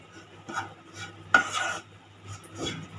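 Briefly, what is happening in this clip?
A spatula stirring and scraping a crumbly mixture of roasted desiccated coconut and ground betel-leaf paste around a non-stick pan, in irregular strokes.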